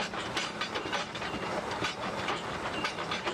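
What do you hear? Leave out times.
Fowler tank steam locomotive running on two-foot gauge track, heard from its cab: a steady, dense clatter of wheels and motion that keeps up throughout.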